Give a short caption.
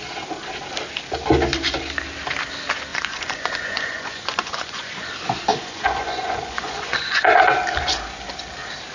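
Paper and card being handled on a tabletop.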